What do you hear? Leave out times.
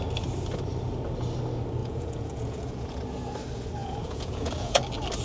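Inside the cabin of a Land Rover LR4 driving slowly through a turn: a low, steady engine and road hum.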